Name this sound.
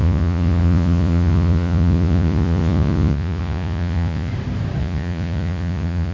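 engine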